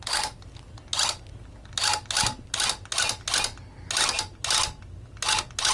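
Electric loop pile tufting gun run in short, stop-start bursts, each a fraction of a second and unevenly spaced at about two or three a second, as it punches loops of yarn into the rug backing.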